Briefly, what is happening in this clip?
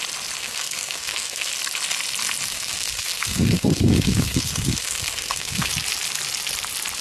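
Meat frying in a cast-iron pan over a campfire.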